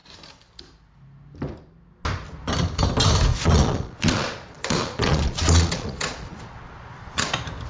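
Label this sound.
pry bar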